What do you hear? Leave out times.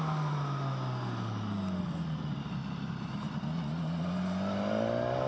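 BMW S1000XR's inline-four engine on the move.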